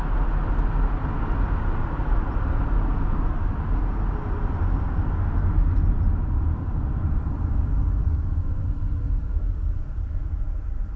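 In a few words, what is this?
car road noise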